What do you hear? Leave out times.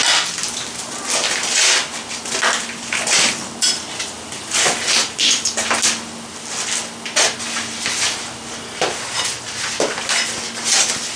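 A hand-forged knife slicing through a sheet of paper held in the air.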